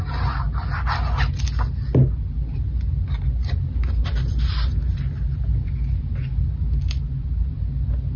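Tape runner rolling adhesive onto the back of a piece of cardstock in short scratchy strokes, with one sharp knock a little under two and a half seconds in, the loudest sound. Later come brief rasps and rustles of paper as the piece is handled and pressed onto the card base, over a steady low hum.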